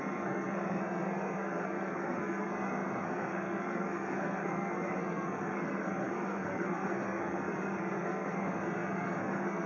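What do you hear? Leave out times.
Steady hum of a Boeing 777-200's GE90 jet engines at low taxi power, heard inside the passenger cabin.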